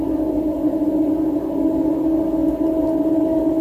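Steady ambient meditation drone of several held tones, the background of a 417 Hz healing-frequency track.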